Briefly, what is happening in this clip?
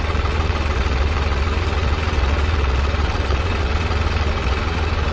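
New Holland 5620 diesel tractor engine idling steadily, left running while warm after hard work.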